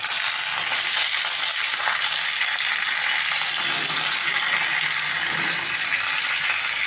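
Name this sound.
sizzling food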